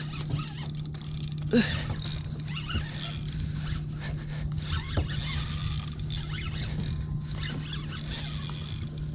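Spinning reel and line working against a hooked striped bass: scratchy, creaking mechanical noise over a steady low hum.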